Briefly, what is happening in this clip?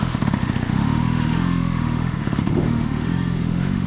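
Dirt bike engine revving up and down again and again as the rear tyre, packed with mud, spins for grip on a slick slope.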